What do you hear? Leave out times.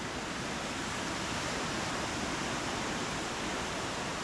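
Ocean surf breaking and washing onto a sandy beach.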